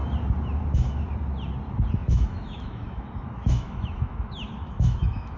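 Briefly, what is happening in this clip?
Lacrosse wall ball against a rebounder net.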